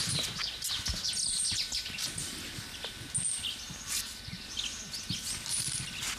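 Small birds chirping and twittering in short high calls, with scattered soft knocks and rustling close by.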